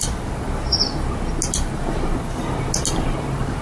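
Computer mouse clicking quietly: three pairs of short clicks, each pair about a second and a half after the last.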